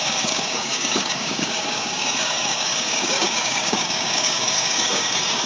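Child's plastic ride-on toy four-wheeler rolling along a concrete sidewalk: a steady running noise with many small irregular knocks from its hard plastic wheels on the concrete.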